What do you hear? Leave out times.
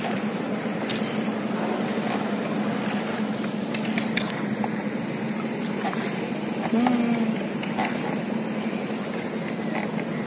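Steady low drone of a boat engine on the river, over a constant wash of water and wind noise.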